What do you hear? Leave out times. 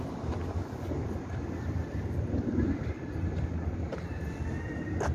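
Street ambience: traffic on a city street under a fluctuating rumble of wind on the microphone.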